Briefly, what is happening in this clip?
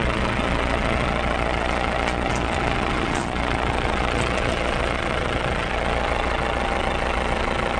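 Cat 926E wheel loader's diesel engine running steadily at idle, with a few sharp clicks.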